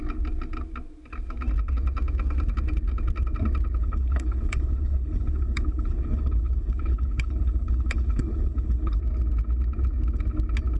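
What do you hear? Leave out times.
Riding noise from a fixed-gear bicycle picked up by a camera mounted on the bike: heavy wind and road rumble with steady hum from the moving bike, dotted with frequent sharp ticks and knocks.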